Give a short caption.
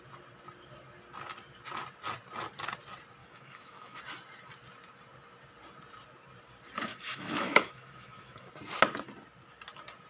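Serrated bread knife sawing through the crisp crust of an oat and flaxseed sourdough loaf.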